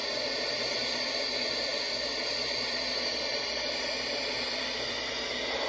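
Steam hissing steadily out around the cylinders of a KM1 gauge 1 live-steam model of a DB BR 01.10 locomotive. The hiss comes up at the start and then holds even, with no chuffing beat.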